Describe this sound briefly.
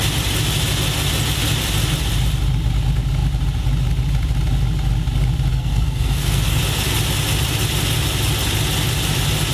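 GM LS V8 in a Holden VE Commodore idling with a VCM E5 camshaft, a cam described as having a very mellow, almost undetectable idle.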